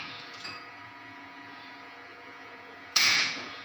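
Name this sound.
hammer and chisel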